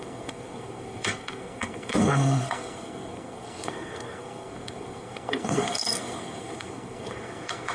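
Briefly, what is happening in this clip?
Scattered small plastic clicks and snaps from a DJI RC smart controller's plastic case as its clips are pried apart at the seam with a plastic opening pick.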